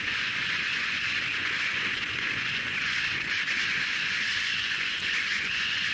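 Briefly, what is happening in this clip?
Steady rush of wind and road noise picked up by a camera on a moving motorcycle.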